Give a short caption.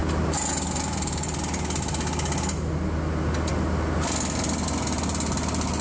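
Loud industrial machinery noise in a pulp mill.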